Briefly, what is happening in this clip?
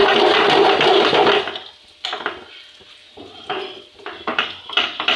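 A spatula stirring thick white sauce in a nonstick frying pan, scraping and clattering against the pan.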